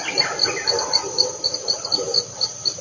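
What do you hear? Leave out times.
Steady, finely pulsing high trill of a forest insect chorus, with scattered fainter, irregular sounds beneath it.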